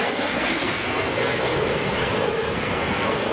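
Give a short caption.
Twin-turbofan Embraer E-Jet airliner (GE CF34 engines) on final approach.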